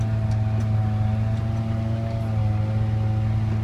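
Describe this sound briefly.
Diesel engine of a UD pothole-patching truck running steadily at low revs as the truck creeps forward: a deep, even hum with fainter higher tones above it.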